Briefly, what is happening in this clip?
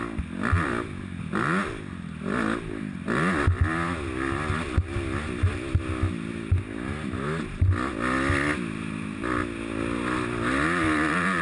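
Honda CRF250 four-stroke single-cylinder motocross bike ridden hard on a dirt track, its engine revving up and dropping back again and again as it runs through the gears, with frequent sharp knocks as it goes over the bumps.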